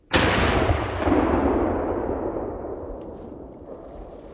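A single close rifle shot from a .300 short magnum, with its report rolling away as a long echo over the next few seconds.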